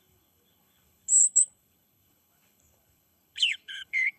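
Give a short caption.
Orange-headed thrush singing loudly in separate bursts of varied, fast whistled and trilled phrases.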